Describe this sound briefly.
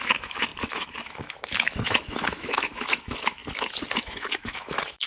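Close-miked chewing and biting of fried chicken: a dense, irregular stream of wet smacks and crunchy clicks, with louder bites now and then.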